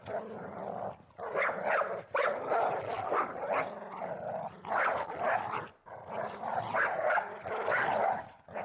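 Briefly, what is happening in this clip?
A wild dog barking and growling in a long run of short, rough, irregular calls.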